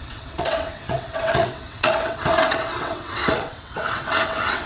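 Irregular rubbing and scraping noises in uneven strokes, starting about half a second in.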